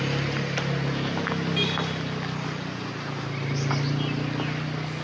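An engine running steadily nearby, its hum swelling and fading, with a few sharp clicks and some short high bird chirps.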